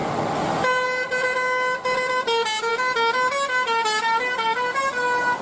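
Telolet horn on a passing coach bus: a multi-note air horn that starts about half a second in with a held chord, then plays a quick tune of notes stepping up and down, stopping just before the end. Engine and road noise of the bus lie underneath.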